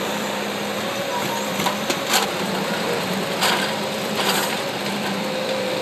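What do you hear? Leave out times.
Heavy diesel engines of logging trucks and a log-loading excavator running steadily.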